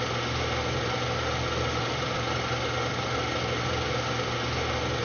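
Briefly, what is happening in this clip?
A steady machine hum that does not change in pitch or loudness throughout.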